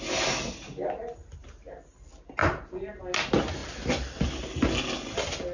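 Small tabletop handling noises: two sharp knocks about two and three seconds in, then light clicks and rustling as a pen is used and a hand reaches for the bag of cards.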